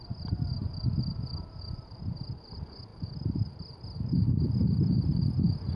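Crickets chirring in the grass, a steady high pulsing trill. Under it, an uneven low rumble of wind on the microphone, stronger from about halfway in.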